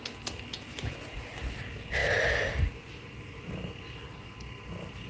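A short breathy puff of air, like a sniff or sigh, about two seconds in, among faint clicks and handling noises.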